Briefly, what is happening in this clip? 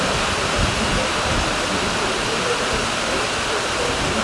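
Steady outdoor hiss from a stadium with no crowd.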